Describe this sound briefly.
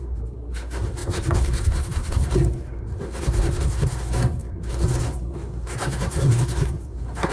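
Hand scrubbing the stainless steel side panel and vent slots of a toaster oven, in runs of quick back-and-forth rubbing strokes broken by short pauses.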